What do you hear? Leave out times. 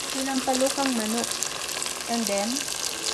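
Chicken pieces frying in a pan of tomato-based sauce, a steady sizzling hiss with scattered small pops.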